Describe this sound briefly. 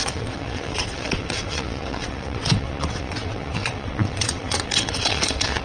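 Yu-Gi-Oh trading cards being handled and flipped through by hand: faint, irregular rustles and flicks of card stock, over a low steady hum.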